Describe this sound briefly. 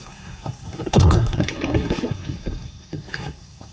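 Scattered knocks and rattles of handling on a fishing kayak.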